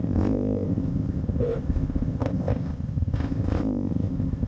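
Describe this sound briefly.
ATV engine running close to the microphone as the quad rides along a sandy dirt trail, its pitch shifting with the throttle a few times.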